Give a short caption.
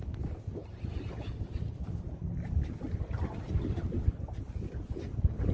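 Wind buffeting the microphone in uneven gusts, a low rumbling noise, with a few faint knocks.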